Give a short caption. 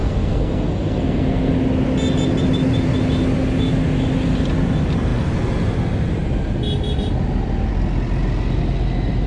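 Farm tractors, among them green John Deere tractors, driving past one after another on a tarmac lane, their diesel engines running steadily and the engine note shifting as each one passes, with tyre noise on the road.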